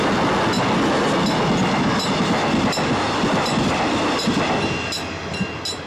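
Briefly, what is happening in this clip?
Mugunghwa-ho passenger train's cars rolling past a level crossing.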